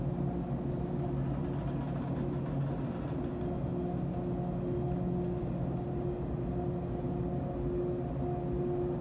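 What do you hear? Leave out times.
JR East 485-series electric train's underfloor equipment humming steadily with several fixed tones.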